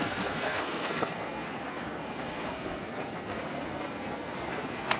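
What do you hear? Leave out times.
Choppy sea water splashing and sloshing close to the microphone, with many small splashes from swimmers' arm strokes, and wind buffeting the microphone.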